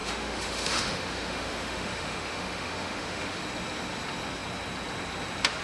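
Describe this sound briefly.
Airbus A320neo's turbofan engines running at taxi power: a steady jet rumble and hiss with a faint high whine.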